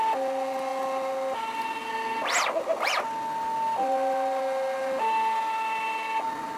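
CNC plasma table gantry drive motors whining as the machine traces the cut path with its laser pointer and no cutting, so no plasma torch sound. The whine steps between pitches every second or so as the moves change direction and speed. It is broken by two pairs of short sharp ticks, a few seconds apart.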